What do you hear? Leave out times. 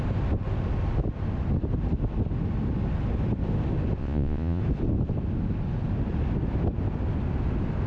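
Wind buffeting the microphone of a camera riding on a moving truck, over a steady rush of road and engine noise.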